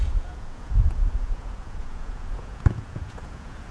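Wind buffeting the microphone, strongest about a second in, and a single sharp thump of a football being played about three seconds in.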